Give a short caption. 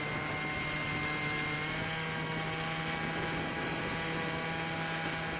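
Bixler RC plane's electric motor and propeller whining steadily in flight, over a rush of wind on the onboard microphone.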